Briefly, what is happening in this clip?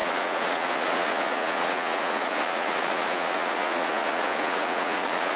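Ocean surf making a steady, even wash, with no separate wave breaks standing out.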